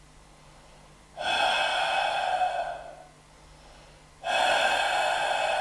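A man doing Darth Vader's heavy mask breathing, two long drawn breaths with pauses between them.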